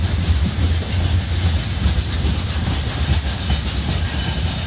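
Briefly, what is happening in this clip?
Freight train wagons rolling past close by at a level crossing: a loud, steady rumble of steel wheels on the rails with quick clickety-clack.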